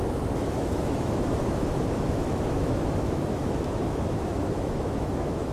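Blizzard wind blowing steadily as an even, low rush of noise, with no gusts or breaks.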